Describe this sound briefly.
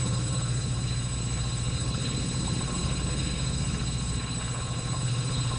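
Steady electrical mains hum in the sound system.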